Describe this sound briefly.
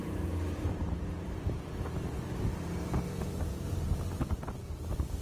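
Boat motor throttling up.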